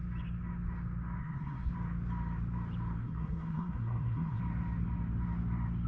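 A steady engine drone that slowly gets louder.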